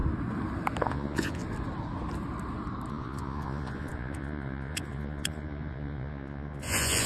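The fuse of a salute canister shell in a mortar tube catches about seven seconds in and hisses loudly. Before that there are a few light clicks over a steady low rumble of street traffic.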